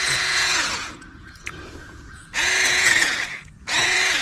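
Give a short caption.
Handheld electric fish scaler running, a steady motor hum under the scratchy rasp of its spinning head stripping scales off a large sheepshead. It stops briefly and starts again several times.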